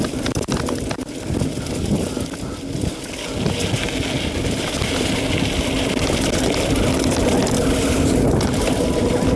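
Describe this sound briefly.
Mountain bike ridden fast down a dirt singletrack: wind buffeting the microphone over the rumble of knobby tyres on the trail.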